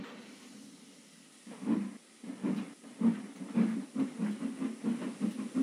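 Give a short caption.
Steam locomotive starting away: steam hisses.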